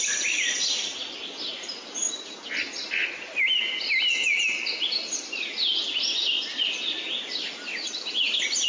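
Birds chirping and singing: many short notes sweeping up and down come in quick clusters. A high, rapid trill fades out at the start, and a similar one comes back near the end.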